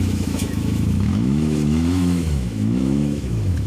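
Toyota-sourced engine of an Afghan-built prototype sports car running, revved up and let back down twice. It starts abruptly about a third of half a second in.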